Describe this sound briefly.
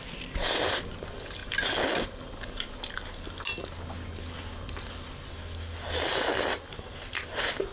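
Close-up eating sounds.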